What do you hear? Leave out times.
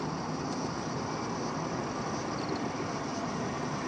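Steady background hum of road traffic.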